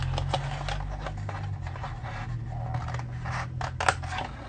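Scissors snipping through cardstock in short, sharp cuts, with the stiff card crackling as it is handled; a low steady hum runs underneath.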